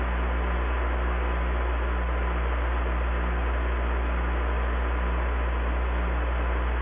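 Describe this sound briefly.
Steady radio-channel static and hiss over a strong deep hum.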